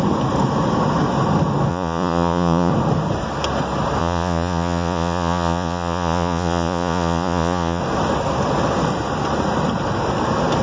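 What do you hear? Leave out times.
Steady rumble of a car driving over cracked, patched asphalt, heard from inside the cabin: tyre and road noise with small rises and dips as the surface changes.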